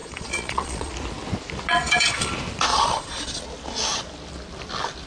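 Metal ladle stirring simmering kadhi in a metal wok: scattered light clinks and short scrapes against the pan, with a brief ringing clink about two seconds in.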